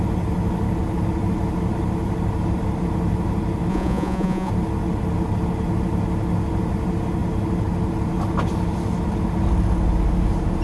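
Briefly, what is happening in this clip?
Diesel engine of a semi truck running steadily, heard from inside the cab as a low, even hum.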